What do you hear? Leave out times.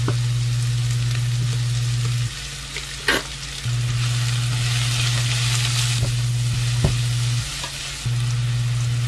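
Garlic, green onion and julienned vegetables sizzling in oil in a frying pan, the sizzle surging several times as ingredients go in, with a few sharp taps of a utensil on the pan. Under it a steady low hum from the induction cooktop cuts out and back in several times.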